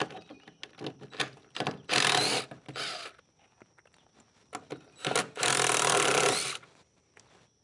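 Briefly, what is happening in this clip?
DeWalt 20-volt cordless impact driver hammering 3/8-inch lag screws out of a door-frame hinge, in four or five separate bursts.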